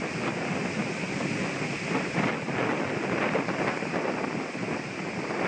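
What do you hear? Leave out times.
Hurricane wind buffeting the microphone in uneven gusts, over the steady wash of heavy storm surf breaking.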